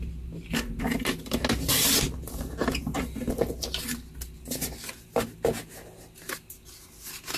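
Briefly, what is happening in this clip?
Sliding-blade paper trimmer cutting patterned paper.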